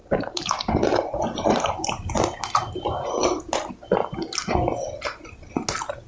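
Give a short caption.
Close-miked chewing and wet mouth clicks of a person eating spiced rice and boiled egg by hand.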